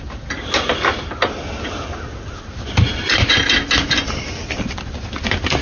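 Steel hitch bracket and fittings being rocked and worked into place by hand on a garden tractor's three-point hitch: scattered metal clicks and knocks, with a quick cluster about three to four seconds in.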